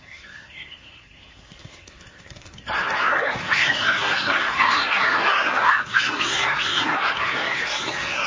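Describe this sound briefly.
Baboon troop calling.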